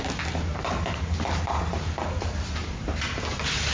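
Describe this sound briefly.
Cardboard firework cake boxes being handled and set into a wire shopping cart.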